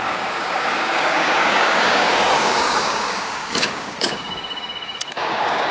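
A road vehicle passing by, its tyre and road noise swelling and then fading, followed by a few sharp clicks.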